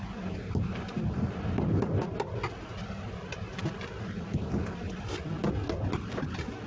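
Small hammer tapping nails through new leather into an antique wooden fireplace bellows, a few sharp taps scattered through, with three quick taps near the end, over a steady low hum.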